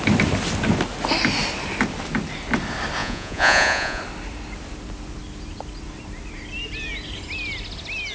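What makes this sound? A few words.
birds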